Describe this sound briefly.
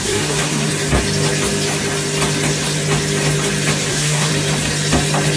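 Front-loading washing machine drum turning a wet load of laundry in water: water sloshing over a steady low hum.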